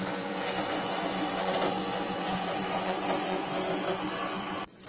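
Electric motor running steadily, with a hum made of several even tones and a strong hiss, stopping abruptly near the end.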